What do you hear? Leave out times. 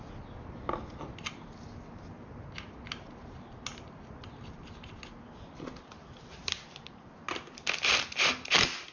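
Hand handling of a removed brake booster, master cylinder and tools on a metal tool cart.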